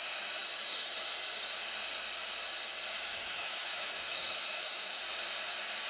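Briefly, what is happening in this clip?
Air-acetylene TurboTorch burning steadily with an even rushing noise, its flame heating a copper pipe to brazing temperature.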